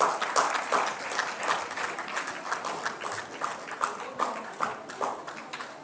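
Audience clapping, faint and gradually thinning out and fading.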